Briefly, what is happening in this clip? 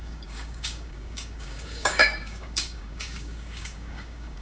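Scattered clinks and taps of chopsticks and spoons against ceramic bowls and plates during a meal, with a steady low hum underneath.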